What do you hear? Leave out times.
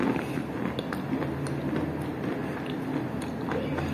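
A person biting and chewing pieces of eating chalk in a kaolin clay 'soup'.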